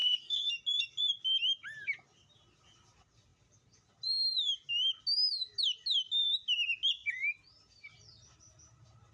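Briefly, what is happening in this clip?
Oriental magpie-robin singing.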